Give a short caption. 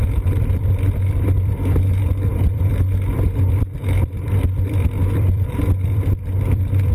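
Steady loud rumble of wind buffeting and road vibration picked up by a seat-post-mounted GoPro Hero 2 on a moving bicycle, with a constant low hum under it.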